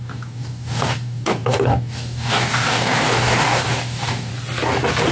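Plastic bag and packaging rustling and crinkling as they are handled, after a few light clicks and knocks.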